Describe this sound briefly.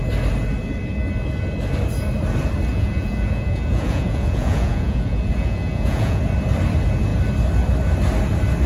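Freight train cars rolling past at a grade crossing: a steady, loud rumble and rattle of wheels on rail, with irregular clanks from the wheels and a faint high steady ring above it.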